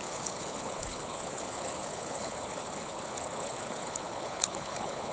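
Steady, high-pitched insect chirring from crickets or grasshoppers that stops about four seconds in. A few faint clicks sound over it.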